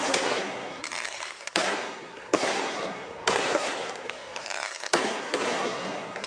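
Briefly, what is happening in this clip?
Aerial fireworks exploding in a rapid barrage.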